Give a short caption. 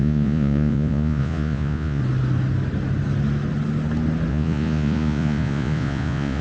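Street traffic: a motor vehicle's engine passing close.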